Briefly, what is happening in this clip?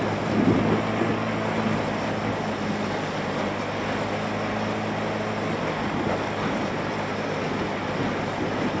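Small motorbike engine running steadily at cruising speed, with wind rushing over the microphone.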